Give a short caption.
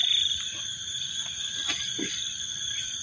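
Night chorus of insects and frogs: a steady high-pitched insect drone.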